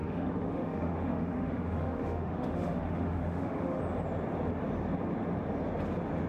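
A formation of helicopters flying overhead: a steady drone of rotors and engines with a strong low hum, unchanging in level.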